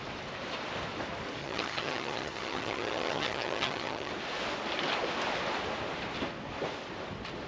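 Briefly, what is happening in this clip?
Sea water rushing and splashing past a Leopard 45 catamaran under sail and churning in its wake, with wind buffeting the microphone. The rush rises and falls in gentle surges.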